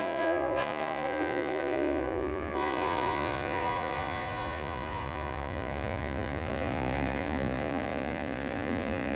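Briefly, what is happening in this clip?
Diesel locomotive multi-tone air horn sounding several blasts as a freight train approaches, the last one long, loudest and dropping in pitch as the lead BNSF SD70MAC locomotives pass.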